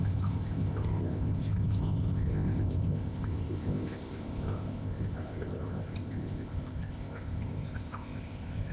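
Water draining out of a water tank through its opened outlet, pouring and splashing steadily onto a concrete floor.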